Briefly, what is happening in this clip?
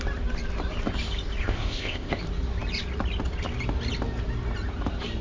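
Budgerigars chirping while they eat seed from a tray, with many small clicks of seeds being husked.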